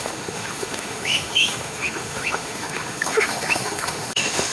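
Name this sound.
chicken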